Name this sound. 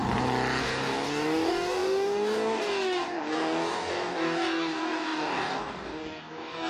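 race car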